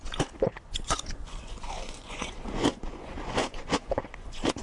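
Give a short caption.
Close-miked crunching of ice being bitten and chewed: a fast, crisp run of crunches.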